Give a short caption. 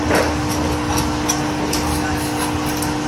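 Hand-held vegetable peeler scraping the skin off a cucumber: short scrapes and clicks at irregular intervals, over a steady low hum.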